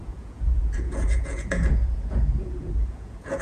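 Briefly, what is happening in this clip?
A knife cutting slits into rolled-out bread dough, each cut a short scratchy scrape as the blade drags through the dough against the counter.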